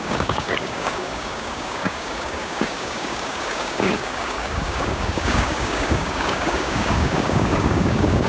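Shallow river water gurgling and splashing over rocks around a packraft drifting downstream, with wind buffeting the microphone as a low rumble that eases off for a few seconds and then builds again.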